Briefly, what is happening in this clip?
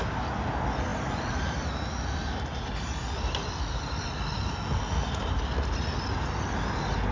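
1/10 radio-controlled car on a Tamiya MB-01 chassis driving on a road. Its electric motor whines and wavers up and down in pitch as it speeds up and slows, over a steady outdoor rumble.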